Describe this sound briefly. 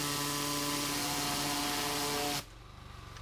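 Engine-driven 4,000 PSI pressure washer with a zero-degree tip, spray hissing hard against a wet deer hide with the engine running under load.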